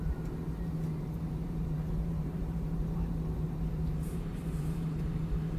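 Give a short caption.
Airbus A320-200 taxiing with its engines at idle, heard inside the cabin: a steady low rumble with a constant low hum.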